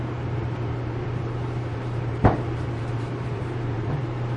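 A wooden rolling pin working flour-tortilla dough on a stainless steel worktable, with one sharp knock of wood on steel about halfway through and a fainter one near the end, over a steady low kitchen hum.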